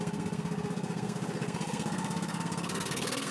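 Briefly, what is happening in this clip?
Small boat engine running steadily with a fast, even chug.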